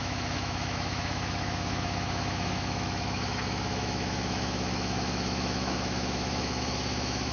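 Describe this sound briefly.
Sawmill band saw running with a steady low mechanical hum while mahogany planks and a log are fed through its blade.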